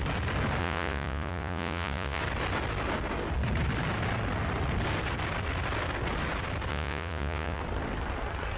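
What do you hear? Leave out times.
Battle sound: a dense, steady din of explosions and gunfire with a heavy low rumble.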